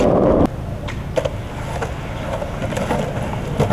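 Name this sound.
skateboard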